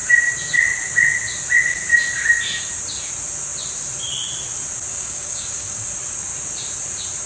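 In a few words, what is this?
insects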